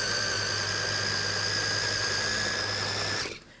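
Ariete Choppi electric mini chopper running: a steady high motor whine with its blades spinning in the bowl. It cuts off about three and a half seconds in.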